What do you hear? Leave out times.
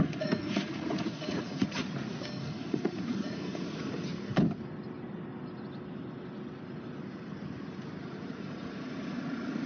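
Small clicks and knocks over a steady hum in a car cabin.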